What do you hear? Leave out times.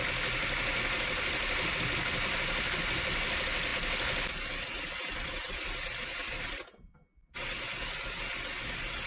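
Cordless drill driving a spray-paint can shaker, rapidly shaking an aerosol can of primer to mix the paint.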